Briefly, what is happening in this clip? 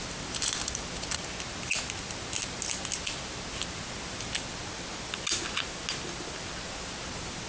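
Light, irregular metallic clicks and taps as a hex key works the small screws and the camshaft and cam-gear parts of an all-metal miniature engine are handled.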